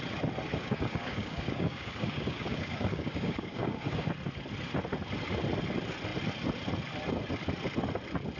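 Engine and road noise of a small motor vehicle being ridden along a road, heard from on board as a steady, fairly loud rumble.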